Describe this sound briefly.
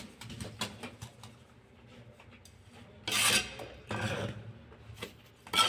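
Bricklayers' steel trowels scraping and tapping on mortar and hollow clay bricks: a run of small clinks and scrapes.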